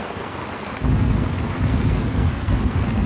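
Heavy tropical rain hissing down on and around a sailboat at anchor, with a low rumble of thunder that sets in suddenly about a second in and keeps going, loud.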